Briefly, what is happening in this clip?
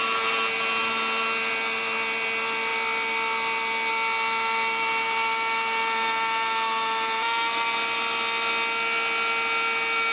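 Dremel rotary tool running at high speed as the spindle of a CNC router, its bit cutting a stencil outline into a clear plastic sheet.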